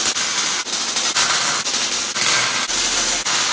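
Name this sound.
welding arc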